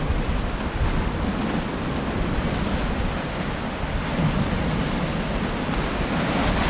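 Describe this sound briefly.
Baltic Sea waves breaking and washing over a rocky shore and stone breakwater, a steady rush of surf that swells louder now and then as bigger waves come in.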